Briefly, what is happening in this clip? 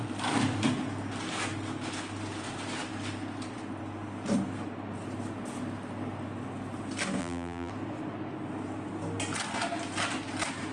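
Scattered knocks, taps and rustles from hands working inside a wall-mounted modular cabinet, coming at irregular intervals over a steady low hum.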